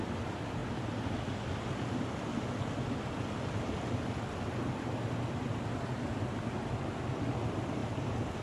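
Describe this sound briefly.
Rocky mountain stream rushing over boulders and small cascades: a steady, unbroken wash of water noise.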